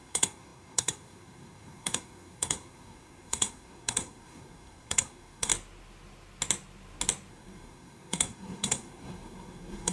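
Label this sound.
computer mouse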